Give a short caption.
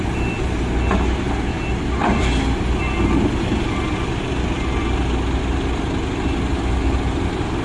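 Kobelco hydraulic excavator's diesel engine running steadily under load as it digs and swings, with scattered clanks and knocks from the bucket and dumped soil.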